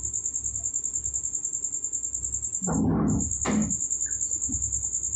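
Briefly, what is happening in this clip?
A cricket chirping in a steady, high-pitched pulsing trill.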